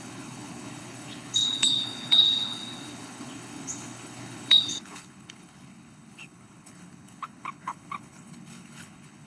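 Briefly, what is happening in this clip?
A metal bell wind chime stirring in the breeze: a few single clear strikes.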